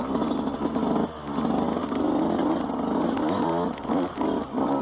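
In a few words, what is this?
dirt bike engine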